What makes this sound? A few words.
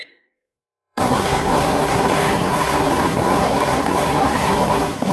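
RC car engine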